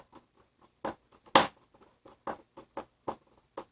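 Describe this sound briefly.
Screwdriver turning the cord-clamp screws on the back of a heavy-duty electrical plug: a string of sharp, uneven clicks and ticks as the screws are cranked down tight.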